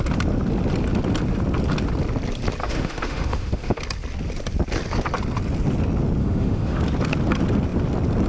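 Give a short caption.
Wind buffeting the camera microphone during a fast mountain bike descent on a dirt trail, over the rumble of knobby tyres on the ground. Frequent sharp clicks and knocks come from the full-suspension bike rattling over roots and bumps.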